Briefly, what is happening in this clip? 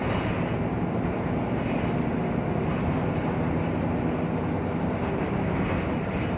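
Inside a VDL Citea LLE city bus on the move: the Cummins natural-gas engine runs with a steady drone under road noise and the rattle of the body and fittings.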